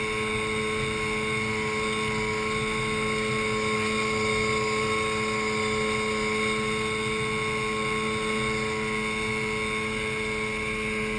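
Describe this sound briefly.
Outboard motor of an inflatable boat running at steady cruising speed, a constant drone whose pitch does not change.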